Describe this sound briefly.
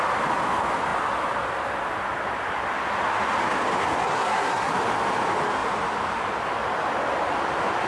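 Jet airliner engines running, a steady rushing noise that slowly swells and eases.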